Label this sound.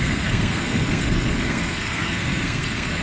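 floodwater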